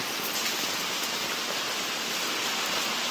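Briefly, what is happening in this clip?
Water pouring steadily through a rainwater filter's PVC pipework and splashing down a clear outlet tube, an even rushing that does not let up.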